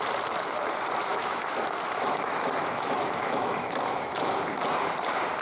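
Audience applauding in a hall. About two-thirds of the way through it settles into steady rhythmic clapping, about two claps a second.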